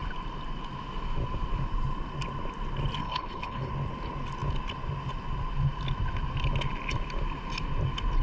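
Shallow seawater sloshing over a reef flat, with scattered small splashes and clicks as swim fins are pulled on by hand in the water. There is a louder rustle and splash right at the end.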